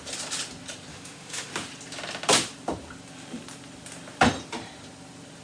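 Food containers being moved around inside an open refrigerator: a few scattered knocks and clatters against the shelves, the loudest about two-thirds through, over a faint steady hum.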